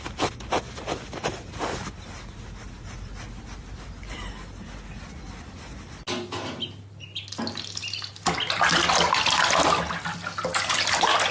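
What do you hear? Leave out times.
A hand rubbing a sheep's fleece, a soft scratchy rustle with clicks.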